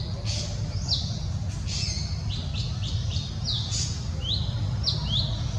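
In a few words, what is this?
animal calls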